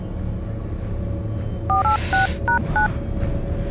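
Phone keypad dialing tones: about five quick two-note beeps in a row, about two seconds in, over a steady low background rumble.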